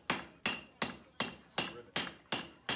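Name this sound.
hammer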